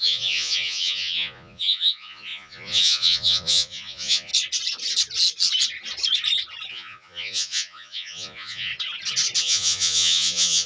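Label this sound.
budgerigar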